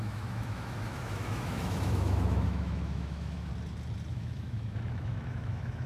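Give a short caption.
Cars leaving a car show, their engines running at low speed with a steady low hum.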